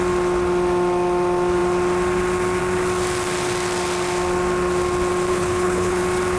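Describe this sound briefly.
Electric pusher motor and propeller of an EasyStar 2 RC model plane, heard from on board: a steady high hum at constant throttle, with wind rushing over the airframe that swells and fades a few times.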